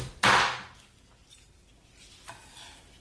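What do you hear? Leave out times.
Cleaver chopping through roasted chicken onto a wooden cutting board.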